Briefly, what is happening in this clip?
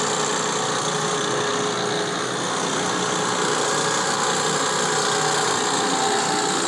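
Spray rig's engine-driven pump running steadily with a constant hum, under the hiss of water jetting from a hand spray gun on a hose.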